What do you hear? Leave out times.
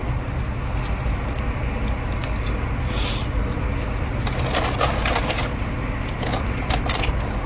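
Steady low rumble of a car's running engine heard inside the cabin.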